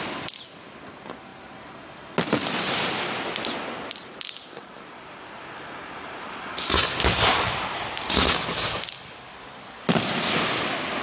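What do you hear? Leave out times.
Aerial fireworks display.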